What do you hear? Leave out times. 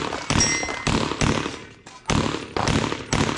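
Pistol shots from a custom 2011 chambered in .357 SIG, fired in quick strings with short pauses between them.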